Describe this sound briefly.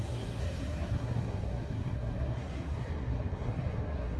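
Autorack freight cars rolling slowly past: a steady low rumble of steel wheels on the rails.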